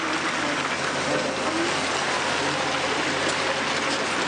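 Hyundai Robex 800 front shovel digging into blasted rock: a dense steady rattle and hiss of stones and gravel scraping and spilling from the bucket over the excavator's running engine, with a few sharp stone knocks near the end.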